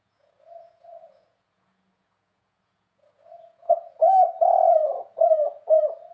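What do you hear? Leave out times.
Spotted dove cooing.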